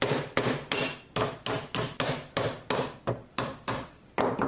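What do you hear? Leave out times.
A small hammer tapping handle pins through the wooden scales of a cleaver: a couple of light knocks.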